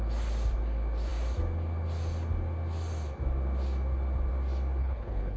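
Kapalbhati yoga breathing: short, forceful exhalations through the nose, about two a second in an even rhythm, over a steady low hum.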